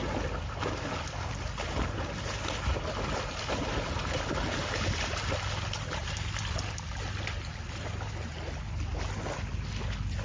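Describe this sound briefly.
A German Shepherd wading and splashing through shallow lake water.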